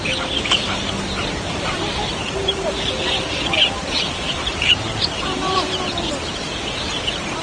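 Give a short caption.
Waterbird nesting colony calling: many short, high calls and clicks overlapping, with a few lower drawn-out calls among them.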